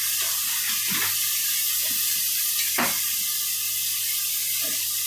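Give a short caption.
Chicken chilli paste sizzling gently in a wok on the stove, a steady faint hiss.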